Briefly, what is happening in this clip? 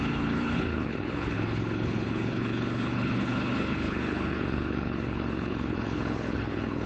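Triumph Scrambler 1200 XC's 1200 cc parallel-twin engine idling.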